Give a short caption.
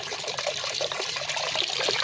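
A jet of water from a PVC pipe pouring and splashing steadily into a water-filled fountain basin.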